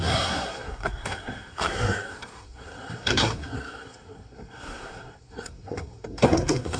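A scattered run of knocks, clicks and rattles as a compact tractor's three-point hitch position lever is worked to lower the hitch carrying a removable rear weight block, the loudest knocks near the end.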